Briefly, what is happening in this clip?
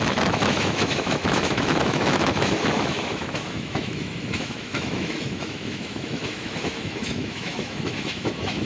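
Passenger train running at speed, heard from aboard the coach: a steady rumble and rush of wheels on rail with repeated clicks and rattles over rail joints.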